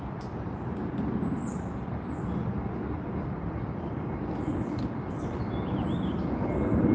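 Low rumble of distant vehicle traffic that swells about seven seconds in, with short high chirps repeating faintly above it.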